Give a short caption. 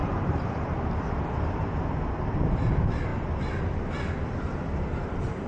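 Downtown street ambience: steady traffic hum from passing cars.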